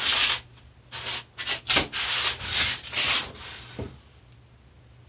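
A run of irregular scratchy rubbing strokes, some short and some about half a second long, that stop about four seconds in.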